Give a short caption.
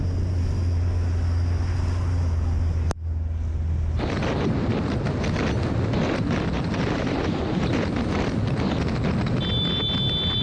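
Motorcycle running on the road, heard from the rider's camera: a steady engine hum.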